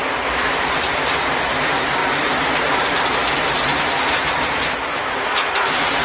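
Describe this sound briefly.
A huge swarm of flies buzzing as one loud, steady, dense drone.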